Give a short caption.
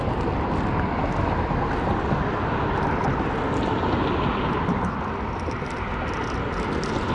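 Steady rushing of wind buffeting the camera microphone.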